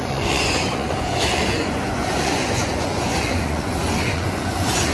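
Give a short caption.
Double-stack intermodal freight cars rolling past close by.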